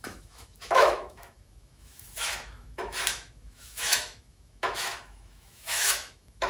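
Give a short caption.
Plastic spreader scraping body filler. First it makes quick, sharp scraping taps as the filler and hardener are mixed on a mixing board.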